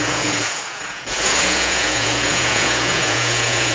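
Small petrol engine of a garden power tool running steadily under a loud hiss. It drops out briefly about half a second in, then picks up again.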